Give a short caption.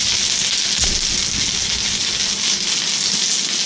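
Fish fingers and egg frying in a pan, sizzling steadily.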